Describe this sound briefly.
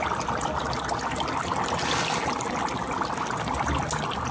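Dry ice bubbling steadily in water: carbon dioxide gas fizzing up through the liquid as the ice turns to fog, with small scattered pops.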